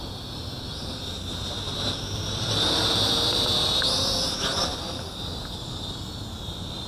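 Crickets trilling steadily in the night. From about two and a half to four and a half seconds in, a louder high whine that steps up in pitch rises over them: the small toy quadcopter's motors as it flies close.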